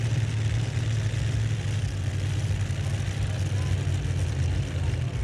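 Heavy modified pulling tractor's engine running steadily, a loud, even low drone with no revving.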